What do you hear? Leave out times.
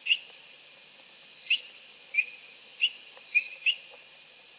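Night insect chorus.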